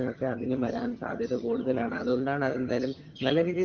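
A man talking in Malayalam, with domestic pigeons cooing in the background.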